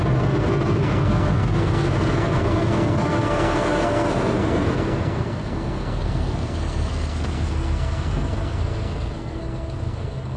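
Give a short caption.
PESA ATR 220 diesel multiple unit approaching and running over a level crossing.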